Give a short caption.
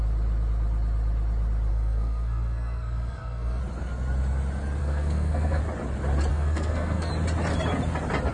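Heavy diesel engine of a Caterpillar D7R crawler bulldozer running at a steady low idle.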